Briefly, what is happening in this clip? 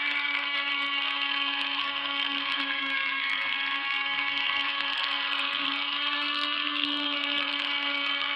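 Dremel rotary tool spinning an abrasive-impregnated rubber polishing bit against the slot edge of an air-rifle pump tube, a steady high whine as it polishes the edge smooth.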